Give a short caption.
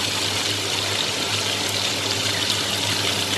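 Chicken and vegetables sizzling in a hot wok as they are stir-fried, with a spatula scraping and stirring through them.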